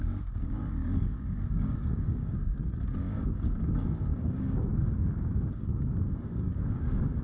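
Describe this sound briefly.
Enduro dirt bike engine running while riding, mixed with wind buffeting on the onboard microphone.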